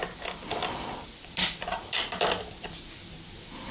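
A few sharp metallic clicks of a small wrench working the tuner bushing nuts on an electric guitar headstock, bunched around the middle.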